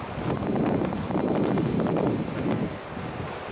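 Wind buffeting the camcorder's microphone in uneven gusts, a rumbling rush that swells about half a second in and again in the middle before easing off near the end.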